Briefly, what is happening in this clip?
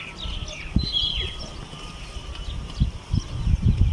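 Birds chirping over and over in short, high, falling notes.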